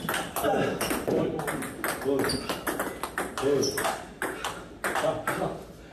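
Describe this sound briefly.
Table tennis multiball drill: a fast, continuous run of sharp clicks as balls are fed and driven back with rubber paddles, bouncing on the table between hits.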